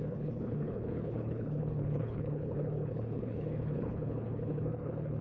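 Sea-Doo jet ski engine running steadily with an even, unbroken hum.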